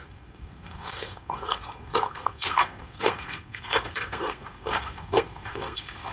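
Close-up chewing of crunchy green papaya salad, with irregular crunches and wet mouth smacks starting about half a second in.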